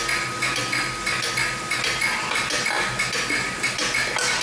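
Junghans wall clock ticking, mixed with light metallic clicks from the movement as the minute hand is pushed round by hand, about three or four clicks a second and somewhat uneven. A faint ring from the chime rods fades away in the first half.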